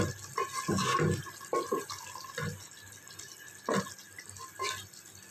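Wooden spatula stirring thick chicken and capsicum curry in a pot: irregular wet squelches and light knocks of the spatula against the pot, several close together at first, then one about every second.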